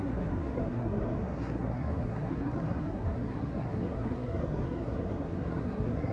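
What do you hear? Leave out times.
Shinkansen bullet train running, heard from inside the car: a steady rumble of wheels on rail.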